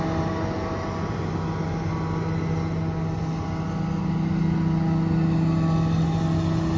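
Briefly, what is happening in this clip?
Komatsu PC400LC-7 excavator's six-cylinder diesel engine running at a steady speed while the boom and arm are worked.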